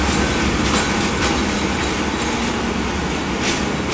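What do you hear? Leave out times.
A PKP Cargo diesel locomotive passes at low speed.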